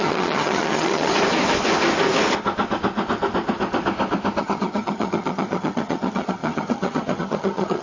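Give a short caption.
Steam locomotive C12 66, a C12-class tank engine, working with rapid, even exhaust chuffs.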